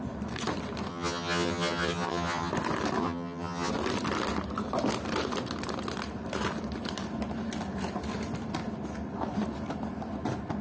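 Plastic bag packaging crinkling and rustling as it is handled and cut open with scissors, with cardboard packaging scraping against it. The crackling is busiest in the first half and thins out later.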